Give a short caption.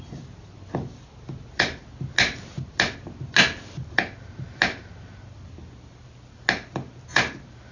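Knife slicing and chopping a crumbly Lush bubble bar on a wooden cutting board: each stroke is a crisp snap as the blade cracks through the bar and hits the board.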